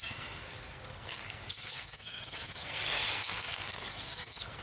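Long-tailed macaque giving high-pitched wavering squeals in two bouts, about two seconds in and again about three and a half seconds in.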